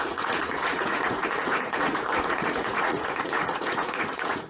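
Audience applauding: many hands clapping in a dense, steady patter that fades away near the end.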